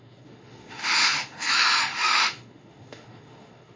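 Rover 5 tracked robot chassis's electric gear motors whirring in three short bursts, each about half a second long, as the tracks are driven back and forth by remote control.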